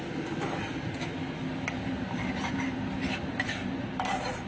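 Metal slotted spatula scraping and tapping against a nonstick frying pan while stirring and frying a thick tomato-and-spice masala, many quick strokes with the sharpest near the end, over a steady low hum.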